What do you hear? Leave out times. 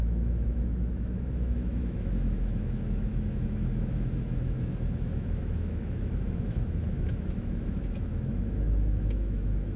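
A car being driven, with a steady low engine and road rumble whose pitch shifts a little as it goes.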